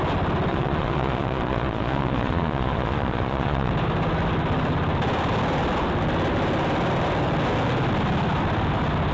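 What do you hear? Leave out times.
A go-kart's small engine running loud and close, heard from on board the kart, with no break.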